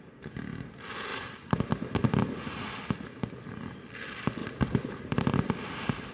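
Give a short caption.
Aerial fireworks shells bursting in a public display.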